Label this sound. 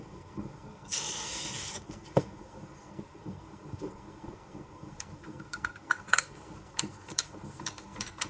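aerosol spray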